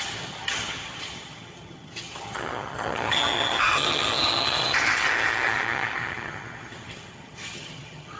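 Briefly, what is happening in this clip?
Table tennis ball clicking off bats and bouncing on the table during a rally, echoing in a large hall.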